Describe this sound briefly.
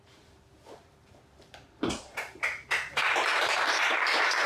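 Small audience applauding.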